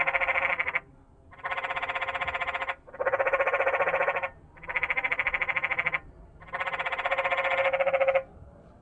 Arcosanti, AZ - Arcosanti's Frogs
This recording was made at Arcosanti, a project by Italian architect Paolo Soleri.
The frogs were inside a cement structure that I initially mistook for a trash can. Later I came to realize that the structure was housing the frogs and was itself an angular futurist rendition of a frog.
From Wikipedia: Arcosanti is an experimental town and molten bronze bell casting community in Yavapai County, central Arizona, 70 mi north of Phoenix, at an elevation of 3,732 feet.